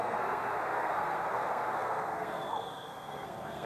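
Football stadium crowd noise, a loud steady roar of many voices that eases off in the last second. A thin, high, steady whistle note sounds from about two and a half seconds in, as the play is blown dead.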